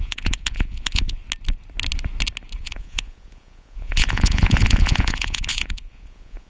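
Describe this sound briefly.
A giant schnauzer moving through dry fallen leaves, heard from a GoPro on its back harness: irregular crackling and scuffing of paws in the leaf litter, with the camera mount knocking.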